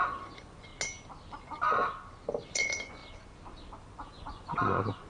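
A new sealed bottle being handled, giving a few sharp clinks and clicks, the last with a brief ring. Short low grunts come in between.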